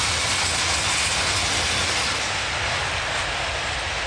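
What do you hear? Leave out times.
Freight train of covered hopper wagons rolling past close by, a loud steady noise of wheels running on the rails.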